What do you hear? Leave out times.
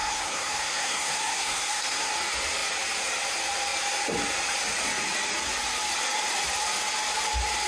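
A steady whirring, blowing noise with a faint steady hum running under it, as from a motor-driven fan or blower.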